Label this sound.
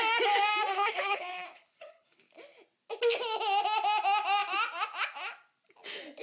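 toddler laughter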